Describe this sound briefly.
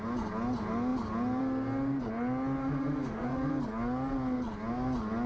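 Ski-Doo Freeride 146 Turbo snowmobile engine running hard under constantly changing throttle.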